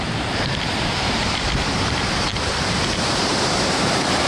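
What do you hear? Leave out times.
Surf breaking and washing up a sand beach, a steady rushing noise, with wind on the microphone.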